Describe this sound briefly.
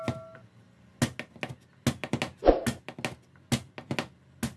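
Meat cleaver chopping marinated pork spare ribs on a cutting board.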